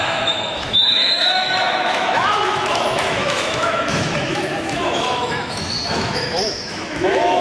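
Basketball game on a hardwood gym floor: the ball bouncing, brief high sneaker squeaks and players calling out, all echoing in the large hall.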